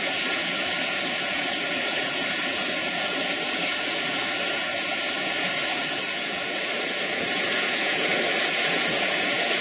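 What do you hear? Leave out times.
Steady rushing of a shallow mountain river flowing over gravel riffles, with a faint steady hum beneath it.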